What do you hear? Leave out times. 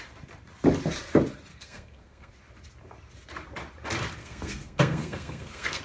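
Packaging being pulled off a new tumble dryer: scattered knocks and thumps against the cabinet mixed with rustling of packing material.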